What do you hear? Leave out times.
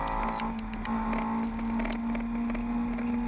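Honda Civic Type R's engine heard from inside the cabin while lapping hard, with wind and road noise.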